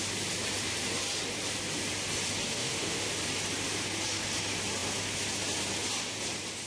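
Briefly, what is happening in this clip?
Pressure washer spraying a motorcycle: a loud, steady hiss from the jet over a low motor hum.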